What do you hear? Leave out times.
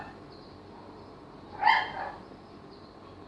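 Dog barking in short, high-pitched yaps. They come singly and in quick runs of two or three.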